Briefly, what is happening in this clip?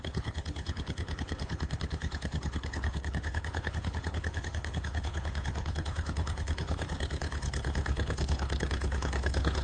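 1956 John Deere 420W tractor's two-cylinder engine running with a fast, even firing beat as the tractor is driven.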